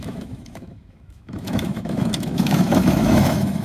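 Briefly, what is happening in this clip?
Hard plastic wheels of a kids' pull wagon rolling fast over rough, cracked asphalt.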